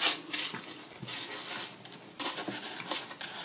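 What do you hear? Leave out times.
Young kittens scrabbling and rustling in a blanket-lined cardboard box, claws scratching on cardboard and fabric.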